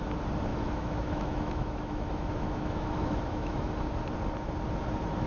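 Motorcycle engine running at a steady cruising speed under heavy wind rush. The sound cuts off suddenly near the end.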